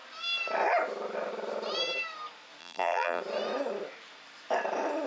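A cat meowing three times from a cat video on a laptop, with a Shih Tzu puppy barking and growling back at it in loud, sudden bursts between the meows.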